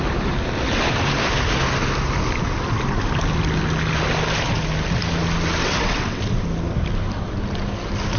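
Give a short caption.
Small waves washing up on the shore.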